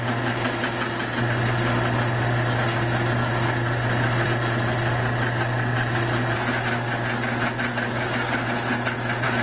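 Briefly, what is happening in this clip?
Benchtop mill-drill running steadily.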